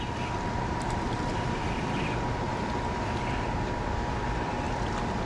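Steady rush of river water running over rapids below a dam, with a faint steady high whine.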